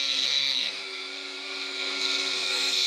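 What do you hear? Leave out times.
Dremel-type rotary tool with a thin cut-off disc switching on with a sudden, steady high whine.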